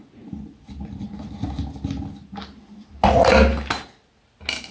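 Handling noise of a cordless drill being picked up and turned over by hand: low rustling, then a short loud clatter of hard objects about three and a half seconds in, and a few small clicks near the end.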